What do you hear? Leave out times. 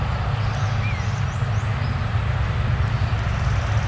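Claas Lexion combine harvester working through standing grain: a steady, low drone of its engine and threshing machinery.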